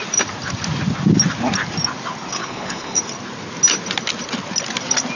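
Dogs running and playing on grass: a dull thump about a second in, then scattered clicks and a brief metallic jingling around three and a half seconds in.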